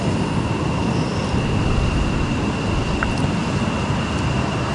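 Steady rushing outdoor noise of wind on the microphone and the shallow river, with a faint, thin high-pitched tone held throughout and one tiny tick about three seconds in.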